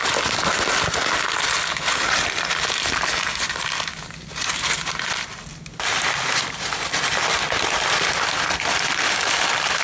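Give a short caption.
Brown paper being crumpled and rustled in gloved hands: loud, crisp crackling that goes on almost without break.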